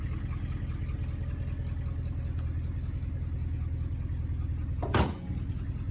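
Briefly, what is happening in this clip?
1958 Ford Thunderbird's 352 V8 idling steadily.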